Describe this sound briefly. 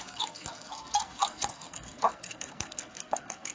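Fork beating three raw eggs in a ceramic plate: the tines click rapidly and steadily against the dish as the eggs are whisked.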